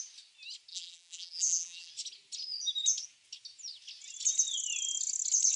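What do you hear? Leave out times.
Birds chirping and calling over a steady high insect trill.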